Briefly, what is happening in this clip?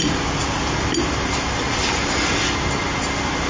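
Small metallic clicks, about six at irregular intervals, as the release screw of a hydraulic floor jack is turned out by hand.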